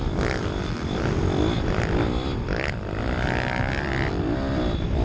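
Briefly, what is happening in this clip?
Motocross minibike engine revving hard and dropping back again and again as it is raced over a dirt track, heard from a helmet-mounted camera, with repeated knocks and rattles over the bumps.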